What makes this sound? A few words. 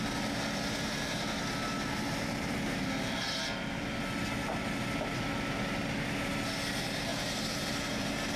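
saw machine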